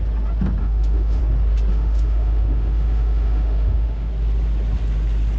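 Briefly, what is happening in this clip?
Small boat's outboard motor running steadily, a loud low rumble.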